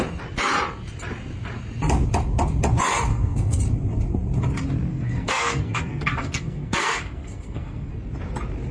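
Hammers striking steel bar and angle iron being shaped on a wooden stump anvil: several sharp metal blows at irregular intervals, over steady low background noise.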